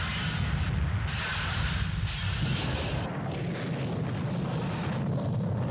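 Wind buffeting the microphone: a loud, steady rumble with a rushing hiss over it, the hiss easing about three seconds in.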